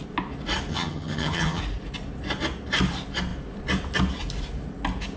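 Steel chisel paring down a wooden brace on an acoustic guitar top: short scraping strokes of the blade on the wood, a couple a second at irregular spacing, as the brace is thinned toward about 1 mm at its edge.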